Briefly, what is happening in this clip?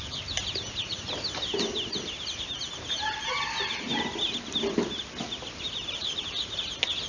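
A group of ducklings peeping almost continuously: many quick, high, overlapping peeps, faint overall. A faint high steady tone comes and goes behind them.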